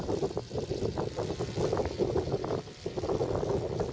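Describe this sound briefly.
Autogyro engine and pusher propeller droning as the gyrocopter flies overhead. The level rises and falls unevenly.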